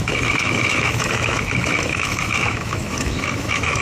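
A child's small bicycle with training wheels rolling along an asphalt path: a continuous rattle of the wheels on the pavement, with many small irregular clicks.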